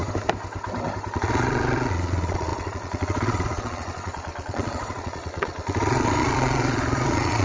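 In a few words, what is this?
motorcycle engine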